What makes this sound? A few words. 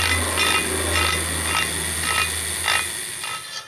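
rotary tool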